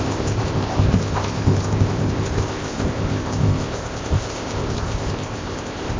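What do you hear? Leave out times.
Heavy rain falling steadily on a wet paved rooftop, with many sharp drop hits close by.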